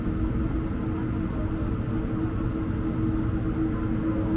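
Cabin noise in an Airbus A220-100 on the ground before takeoff: the steady hum of its Pratt & Whitney geared turbofans at low power, a constant low rumble with one steady tone.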